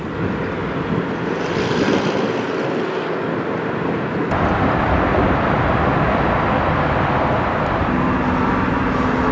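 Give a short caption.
Outdoor background noise: a steady low rumble.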